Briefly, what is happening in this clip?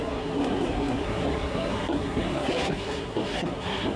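Long electric passenger multiple-unit train rolling slowly into a station platform. Its wheels rumble and click irregularly over the rail joints.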